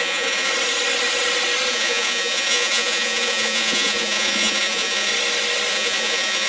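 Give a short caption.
Hot air rework blower running steadily while it heats a broken SMD capacitor on a tablet motherboard to desolder it: a loud rush of air with a faint steady whine.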